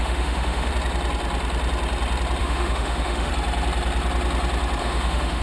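Honda NC700X motorcycle's parallel-twin engine idling steadily, with an even low pulsing.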